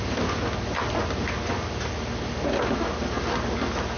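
BMW E30 front suspension being rocked by hand at the strut tower: light, irregular clicks and creaks from the strut mount and suspension, over a steady low buzz. No clear rattle or clunk is reproduced, so the rattle heard while driving does not show up in this test.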